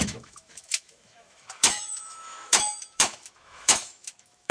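Revolver shots at steel silhouette targets, each hit ringing off the steel plate: about five sharp shots under a second apart, starting about two seconds in, with a smaller knock near the start.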